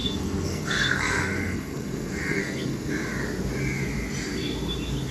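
Crows cawing repeatedly, faint, over a low steady background hum.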